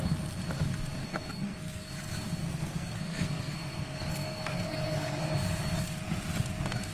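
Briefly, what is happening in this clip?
VonHaus 800W ash vacuum running steadily while its crevice nozzle sucks wood ash and cinders out of a log burner's firebox, the motor's drone overlaid with constant crackling and rattling as debris is pulled up the hose.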